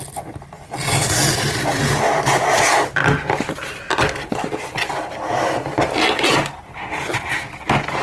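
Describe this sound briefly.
Tear strip of a corrugated cardboard shipping box being pulled along its length.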